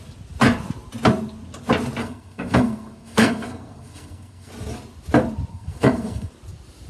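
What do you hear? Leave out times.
Metal grill grates rattling and knocking as a hand rubs them down with an oiled rag.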